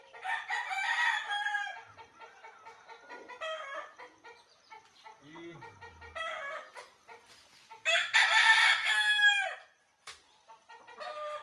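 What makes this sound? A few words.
rooster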